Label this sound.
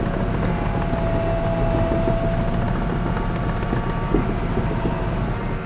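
bulldozer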